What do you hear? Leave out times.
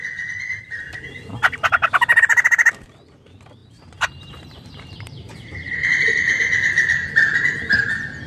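White-crested laughingthrush (poksay jambul) calling.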